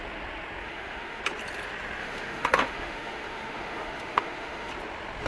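Sharp clicks and clinks of a plastic table-fan blade and a metal rod being knocked together as the blade is worked off the motor shaft, about five in all, the loudest a double knock about two and a half seconds in. A steady background noise runs under them.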